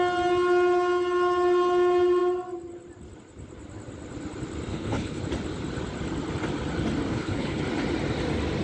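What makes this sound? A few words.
train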